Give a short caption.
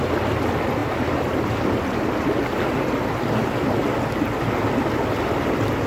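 River water rushing steadily over rocks, with a few faint clicks.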